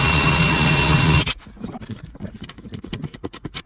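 Ridgid cordless drill running with a thin high whine as it drills through a sheet-metal floor patch, stopping abruptly about one and a half seconds in. After it comes a string of light clicks and taps as a hand pop-rivet gun is worked on the panel.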